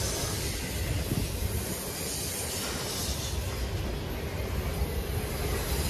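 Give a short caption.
Freight train cars rolling past with a steady low rumble, the wheels giving thin high squeals that come and go several times.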